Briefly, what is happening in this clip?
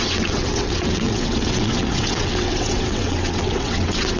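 Water spraying from a hose wand onto a golf cart's wheel and plastic body panels and splashing off onto wet concrete, with a steady low hum underneath.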